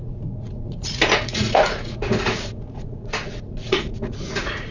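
Grey polystyrene sprues and fuselage halves of a Zvezda Mi-8T plastic model kit being handled and set down on a wooden table: a faint, uneven string of light plastic clicks, taps and rattles, the sharpest nearly two seconds in.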